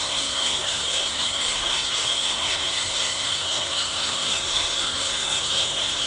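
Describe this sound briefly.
A high-speed steel tool on a lathe cutting the outside diameter of a bronze bar.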